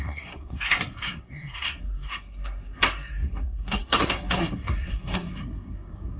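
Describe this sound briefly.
A crowd of trapped mice scrambling in a glass tank, their claws scratching and rattling on the wire mesh in quick, irregular scrapes and clicks.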